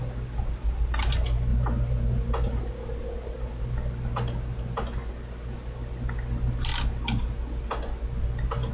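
Scattered sharp clicks from a computer mouse and keyboard, about a dozen, some in quick pairs, over a steady low electrical hum.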